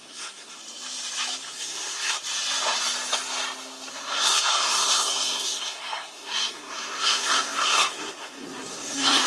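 Citroën C-Crosser SUV engine revving hard in repeated bursts, its pitch climbing with each burst, while the tyres spin and hiss through snow as the car drifts in circles.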